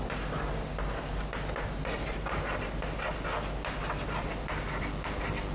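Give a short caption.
Chalk writing on a blackboard: a run of short, irregular taps and brief scratches as letters are written.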